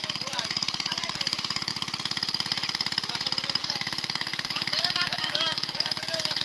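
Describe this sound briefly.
A small engine running steadily with a rapid, even beat, with people's voices talking over it at times.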